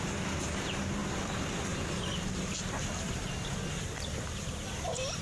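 Bare feet thudding now and then on packed dirt as children jump in an elastic-rope game, over a steady low outdoor rumble. Near the end, a chicken clucks a few times.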